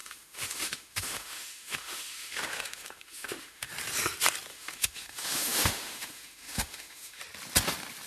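A metal digging blade chopping into forest soil around a bamboo shoot, about a dozen irregular strikes, with dry leaf litter crackling and rustling between them.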